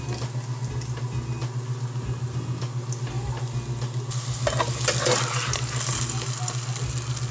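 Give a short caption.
Diced potatoes, carrots and bell pepper sizzling in butter in a metal wok as a metal spatula scrapes and lifts them out.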